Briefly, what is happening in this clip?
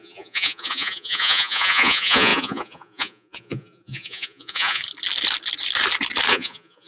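Foil trading-card pack wrappers being torn open and crinkled in the hands, in several separate bursts of tearing and crackling. Between the bursts come lighter clicks of cards being handled and stacked.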